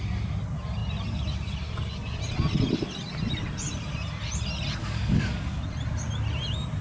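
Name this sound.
birds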